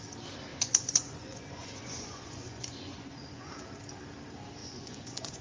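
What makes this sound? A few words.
parakeet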